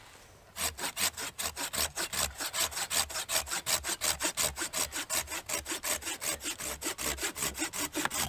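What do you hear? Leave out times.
Folding pruning saw cutting wood with quick, even back-and-forth strokes, in two runs.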